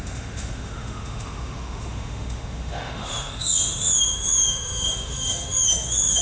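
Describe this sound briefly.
Dog whining in a run of short, high-pitched whines, in frustration, over a steady low background rumble.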